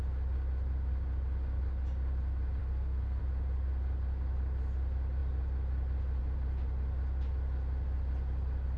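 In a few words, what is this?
diesel railcar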